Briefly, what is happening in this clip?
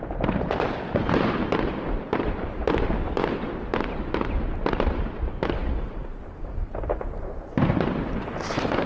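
Many fireworks going off at once and overlapping: a continuous run of bangs and crackling pops.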